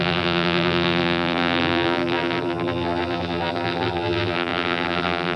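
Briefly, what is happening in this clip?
Farm stock pulling tractor's diesel engine running hard under load as it pulls the weight-transfer sled. It holds a steady note.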